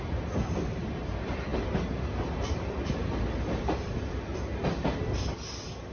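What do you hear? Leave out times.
Sagano scenic trolley train running along the track, a steady rumble of wheels on rails with frequent irregular clacks and rattles, heard from an open-sided carriage.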